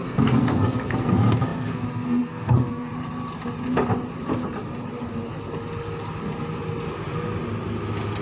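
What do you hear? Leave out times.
Kobelco hydraulic excavator running steadily alongside a sand-screening machine, a constant mechanical drone with a rattling edge.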